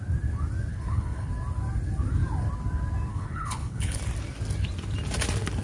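A bird calling a steady series of short rising-and-falling notes, about two a second, over a low rumble; the calling stops about four seconds in, and a few brief clicks follow.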